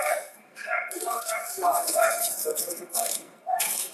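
Indistinct talking in short broken phrases.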